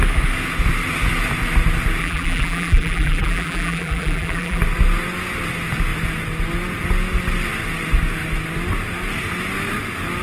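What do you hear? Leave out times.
Arctic Cat Sno Pro 500 snowmobile engine running under throttle at trail speed, heard from on board with wind and track hiss.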